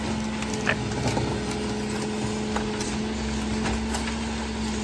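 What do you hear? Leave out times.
Rear-loading garbage truck's engine and hydraulics running steadily while trash carts are tipped and knocked against the hopper, with frequent bangs and clatters of refuse.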